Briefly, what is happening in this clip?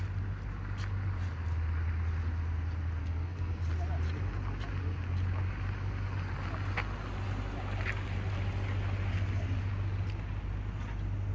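Steady low rumble of outdoor background noise, with faint voices now and then.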